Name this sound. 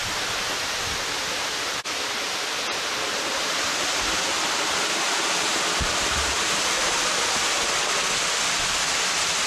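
waterfall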